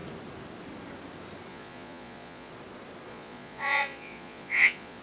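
A woman's voice coming faintly and tinnily through a smartphone's small loudspeaker over a VoIP video call: two or three short high-pitched utterances in the second half, after a quiet start.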